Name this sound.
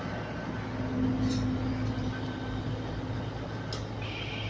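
combine harvester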